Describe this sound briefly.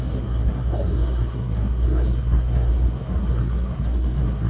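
Evening outdoor ambience: crickets and other insects chirring steadily, over a low steady rumble.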